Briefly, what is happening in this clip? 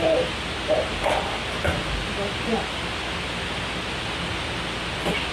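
Short, indistinct bits of talk from people in a small room, over a steady hiss.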